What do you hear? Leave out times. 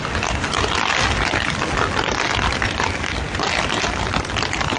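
Rain falling on an umbrella overhead: many quick, irregular taps, with gusts of wind rumbling on the microphone now and then.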